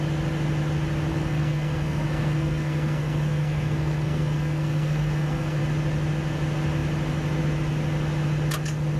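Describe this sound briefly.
Generator set engines running with a loud, steady hum.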